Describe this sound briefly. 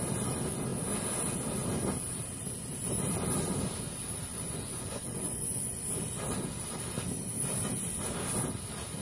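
Oxy-propane cutting torch hissing steadily as its cutting-oxygen jet burns through quarter-inch steel plate, the hiss rising and falling a little as the cut goes on.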